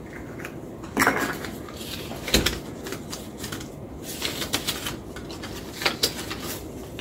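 A folded paper strip being unfolded by hand: faint rustling and crinkling of paper, with a few sharper crackles scattered through.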